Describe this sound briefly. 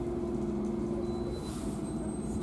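Cabin noise of a MAN Lion's City 12C city bus on the move: a steady engine and drivetrain hum with road noise.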